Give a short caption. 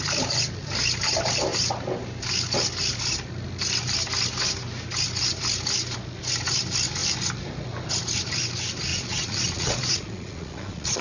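Hobby servo motors of a small Arduino-controlled walking robot buzzing in quick repeated strokes as it walks, pausing briefly several times and starting up again.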